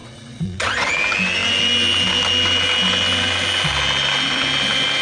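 Electric hand mixer switched on about a second in, its motor whine rising quickly and then running steadily as the beaters whip liquid cream. This is the low-speed first stage of whipping the cream.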